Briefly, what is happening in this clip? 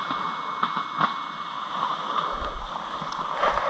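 Steady outdoor background hum and hiss with scattered faint ticks and rustles; nothing stands out above it.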